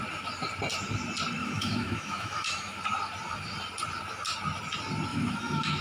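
Eating by hand with the mouth close to the microphone: irregular sharp wet clicks and smacks, several a second at most, over soft chewing.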